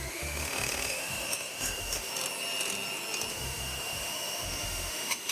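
Electric hand mixer starting up with a rising whine, then running at a steady speed as its beaters cream butter, brown sugar and egg in a glass bowl, with a few clicks.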